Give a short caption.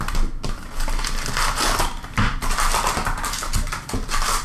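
Plastic wrapping of Upper Deck hockey card boxes and packs being torn open and crinkled by hand, with repeated irregular bursts of tearing and rustling.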